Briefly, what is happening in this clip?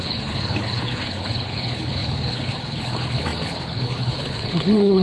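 Steady high-pitched insect buzz, like crickets, over a low hum.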